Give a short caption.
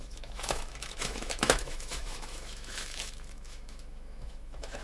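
Cellophane wrap being torn off a cardboard trading-card hobby box and the box being handled and opened.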